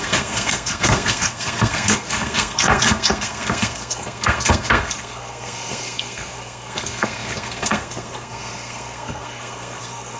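Pampered Chef pineapple wedger being rocked back and forth and pushed down through a whole pineapple onto a plastic cutting board: a quick run of knocks, clicks and crunches for about five seconds, then only a couple of faint clicks.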